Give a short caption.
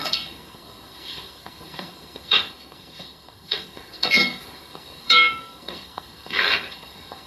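Metal spatula scraping and knocking against a metal pot as semolina is stirred and roasted in oil on low heat. Irregular scrapes with a few sharp clinks, some of which ring briefly.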